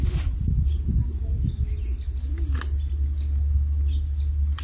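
Two sharp snips of hand pruning shears cutting loa tree branches, about two seconds apart, with small birds chirping in the background.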